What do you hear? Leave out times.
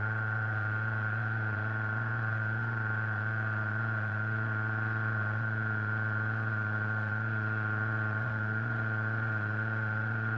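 Model airplane's motor and propeller running at a steady cruise throttle, picked up by the camera on board: a low drone with a steady high whine over it, unchanging in pitch.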